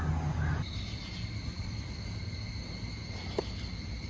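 A steady low hum breaks off just under a second in. After it comes a continuous high-pitched insect trill, a cricket, with one small click about three and a half seconds in.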